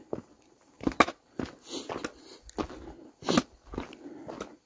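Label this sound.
footsteps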